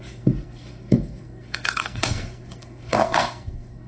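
Light taps and clicks of rubber-stamping supplies being handled on a tabletop, a Memento black ink pad and stamps, with two short scraping rustles around halfway and near the end.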